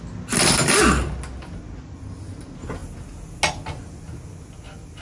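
Socket wrench undoing the top nut of a MacPherson strut held in a spring compressor: a loud creaking burst under a second long as the nut breaks loose, then a single click a few seconds later.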